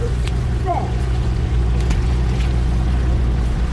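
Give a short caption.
Steady low hum of an idling boat engine.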